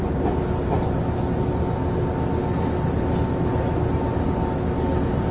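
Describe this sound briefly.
Electric train heard from the driver's cab: a steady hum of the train's equipment over a low rumble, with occasional sharp clicks.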